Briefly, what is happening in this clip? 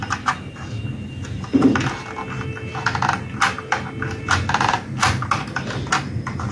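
Irregular light clicks and taps from a 1:24 scale diecast Bugatti Chiron model being handled by hand, its opening doors worked and its body pressed down.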